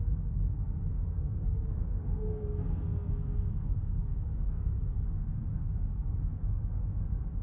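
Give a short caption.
Steady low rumble of road and engine noise heard inside a car's cabin while driving at speed.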